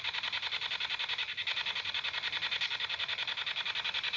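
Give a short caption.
Spirit box scanning through radio frequencies: a steady hiss of static, chopped into rapid, even pulses as it sweeps.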